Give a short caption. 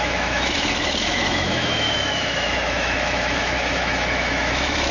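Semi-truck tractor's diesel engine revving hard again and again as its drive wheels spin in slick mud without traction. A high whine climbs with each rev and slowly falls away.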